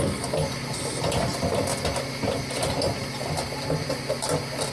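Microwave oven running with a steady hum, with irregular crackles and pops from an eco-friendly light bulb arcing and smoking inside it.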